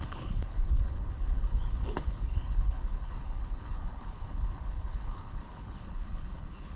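Wind buffeting the microphone: a low, uneven rumble, with a few faint clicks in the first second and one sharp click about two seconds in.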